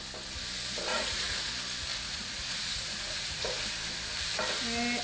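Chopped vegetables and tomato paste sizzling in a hot frying pan with a steady frying hiss, while a wooden spatula stirs them, giving short low knocks against the pan.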